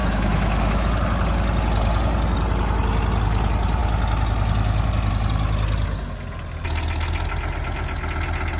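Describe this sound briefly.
Kubota M5400 tractor's diesel engine running steadily.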